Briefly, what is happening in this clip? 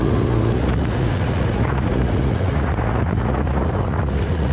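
Kawasaki Ninja ZX-10R inline-four engine running at a steady cruise while riding, with wind rushing over the microphone.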